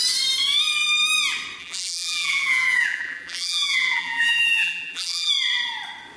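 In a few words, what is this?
kitten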